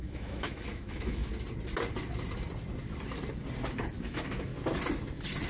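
Light clicks and knocks of small store goods being handled over a steady low hum of a shop's background, with one sharp click about two seconds in.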